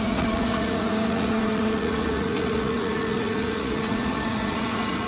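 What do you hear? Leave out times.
Hydraulic scrap metal baler's power unit running, a steady hum with a constant pitch.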